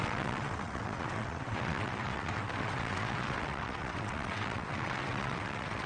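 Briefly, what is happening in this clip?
Snowmobile running across snow: a steady engine hum.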